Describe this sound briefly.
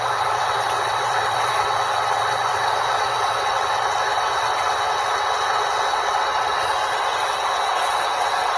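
Model diesel locomotives pulling a long train along a model railroad layout: a steady rattle and hum of motors and wheels on the track.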